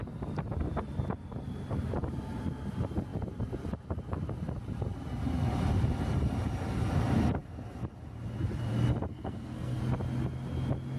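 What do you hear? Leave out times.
Motorcycle engine running steadily under heavy wind buffeting on the microphone.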